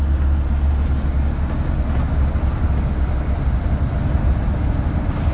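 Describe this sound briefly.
2004 Blue Bird 3800 school bus with a DT466E inline-six turbo-diesel, heard from inside the cab while driving.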